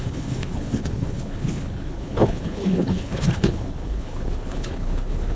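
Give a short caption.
Car driving slowly on a wet, slushy street, heard from inside the cabin: steady engine and tyre noise with a few short knocks and clicks.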